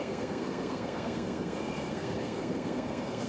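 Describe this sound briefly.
Electric passenger train passing at speed along the station's through track, its wheels clattering over the rail joints.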